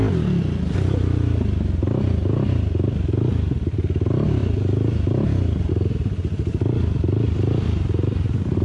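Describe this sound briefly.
Off-road vehicle engine running under riding.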